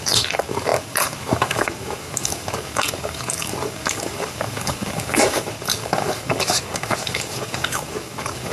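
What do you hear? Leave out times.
Close-up eating sounds: a person biting and chewing puri dipped in chana aloo curry.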